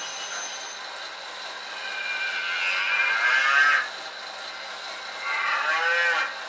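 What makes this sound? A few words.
cattle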